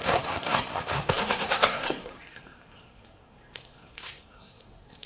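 The crisp crust of a homemade wholemeal loaf crackling and crunching as a serrated bread knife cuts through it, a dense run of crackles lasting about two seconds. A few faint separate crackles of crust follow near the end.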